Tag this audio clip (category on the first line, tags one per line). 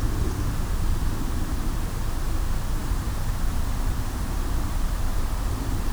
Soundscapes > Nature
phenological-recording
alice-holt-forest
natural-soundscape
nature
soundscape
meadow
field-recording
raspberry-pi